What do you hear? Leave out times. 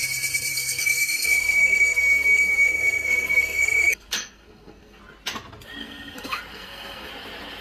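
Metal lathe cutting the bore of a steel pillow block housing.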